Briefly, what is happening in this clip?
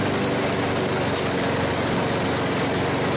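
Riding lawn mower engine running steadily at mowing speed while cutting grass.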